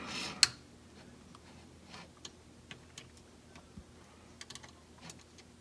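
Small plastic parts of a Microsoft Surface Precision Mouse clicking and tapping faintly as the mouse's top shell and button parts are fitted back together by hand. There is a short rustle at the start, one sharper click about half a second in, then scattered light ticks.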